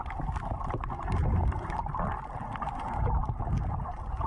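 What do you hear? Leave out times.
Underwater sound picked up by an action camera submerged in its housing: a muffled, steady water rush and low rumble, with many scattered small clicks and crackles.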